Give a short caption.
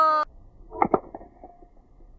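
Small stones clicking against each other as a flat beach stone is handled at a balanced stone stack, with a brief hum from a person's voice in between.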